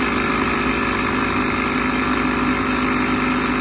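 Portable air compressor running steadily, a constant motor hum with a hiss over it, pumping air into a dirt-bike tyre's inner tube.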